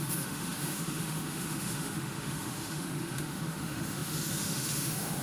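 Butter and fish drippings sizzling steadily in a frying pan, with a wooden spatula moving the fried fish pieces across the pan, over a steady low hum.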